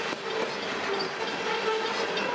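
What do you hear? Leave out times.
Canpotex covered hopper cars of a potash freight train rolling past close by: a steady rumble of steel wheels on rail with scattered clicks and a constant wavering squeal from the wheels.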